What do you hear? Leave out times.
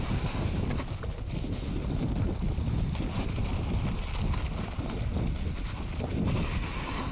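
Wind buffeting an action camera's microphone on a mountain bike riding at speed, with the tyres rolling over dry fallen leaves and forest floor.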